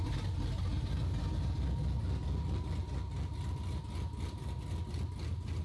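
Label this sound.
truck engine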